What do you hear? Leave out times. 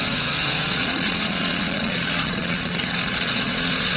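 Police car's engine droning under hard driving.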